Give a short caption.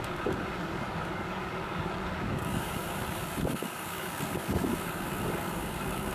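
Riding noise of a bicycle on asphalt picked up at the handlebars: a steady rumble of tyres and frame with wind on the microphone.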